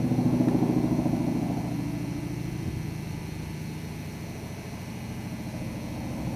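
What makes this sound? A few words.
aircraft engine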